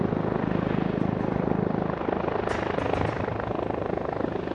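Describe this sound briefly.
Boeing CH-47 Chinook tandem-rotor helicopter flying low and close, its twin rotors and turboshaft engines making a loud, steady din throughout.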